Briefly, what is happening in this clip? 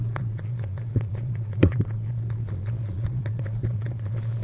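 Baby Holland Lop rabbits munching hay: many small crunches and rustles with a few sharper clicks.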